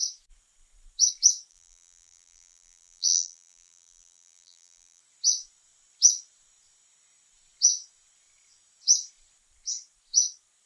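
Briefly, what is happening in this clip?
A bird chirping.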